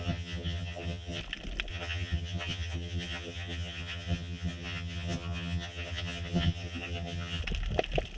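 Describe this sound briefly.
Underwater reef ambience: a steady crackle of fine clicks over a low rumble of moving water.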